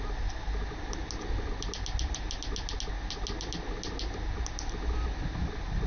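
Quick runs of sharp plastic clicks from control buttons or keys being pressed to step through a camera's on-screen settings menu. The clicks stop about four and a half seconds in, over a low steady hum.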